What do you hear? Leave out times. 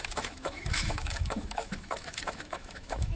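Chickens pecking corn from a plastic bottle feeder, their beaks tapping the plastic in quick, irregular clicks.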